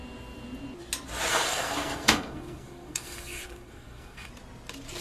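Metal tray of a drawer-style flatbread oven sliding out on its runners with a scrape, stopping with a sharp metal clank about two seconds in. Shorter scrapes and taps follow as the crisp guokui flatbread is lifted off the tray with tongs.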